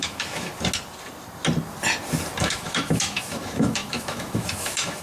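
Metal clicks and clunks as a power steering gearbox is rocked and pushed against the chassis and onto its tight steering-coupling spline. The knocks come irregularly, a few each second.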